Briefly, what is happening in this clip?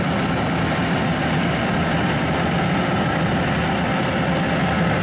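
Yanmar AW1000V rice combine harvester running steadily while cutting rice: a constant engine drone with the harvester's machinery going, holding even throughout.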